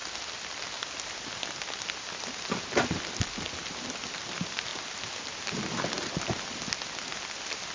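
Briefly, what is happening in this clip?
Heavy, pouring rain falling steadily.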